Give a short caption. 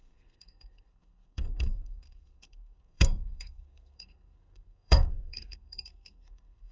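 About eight mallet blows, some in quick pairs, each with a short metallic clink, driving a torch-heated thrust washer down onto a VW 02C transmission output shaft until it seats.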